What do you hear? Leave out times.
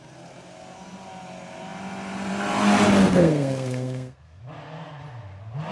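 Volvo saloon rally cars driven hard on a gravel stage, one after another, the engines revving high and dropping through gear changes and throttle lifts as each car passes. The passes are separate clips, each ending abruptly.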